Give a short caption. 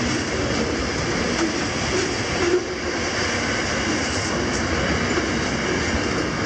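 Freight train of boxcar vans rolling past close by: a steady rumble of steel wheels on rail with irregular clacks over the rail joints.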